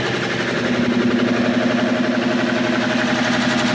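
Electric-motor prime mover running steadily, turning a 3D-printed plastic magnet-and-coil generator rotor through a wheel drive at about 660 rpm: a steady mechanical hum with a fast, even flutter.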